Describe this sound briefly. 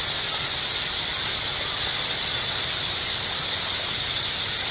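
Steady rush of a mountain stream, an even hiss strongest in the high range with a low rumble beneath.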